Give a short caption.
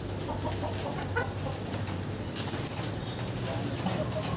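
Caged laying hens making scattered soft clucks and calls.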